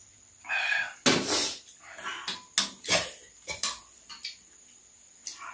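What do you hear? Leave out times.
Spoons and mugs clinking and knocking irregularly against ceramic bowls and a metal serving tray during a meal.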